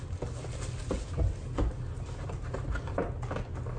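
Hands handling and opening a cardboard trading-card hobby box: scattered light taps, scrapes and rustles of cardboard, with a sharper tap about three seconds in.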